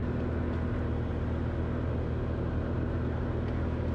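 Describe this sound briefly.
ATV engine running at a steady speed.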